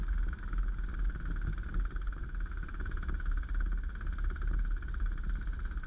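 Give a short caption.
Racing kart engine running steadily at low speed, heard from onboard the kart, with a heavy low rumble and a steady high whine.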